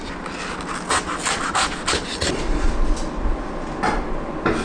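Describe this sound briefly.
Kitchen work sounds: irregular knocks, clicks and rubbing as food and utensils are handled on a wooden board and counter.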